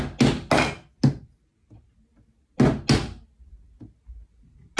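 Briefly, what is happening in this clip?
Small hammer tapping track pins into a model railway baseboard.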